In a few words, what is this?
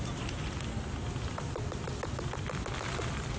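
twigs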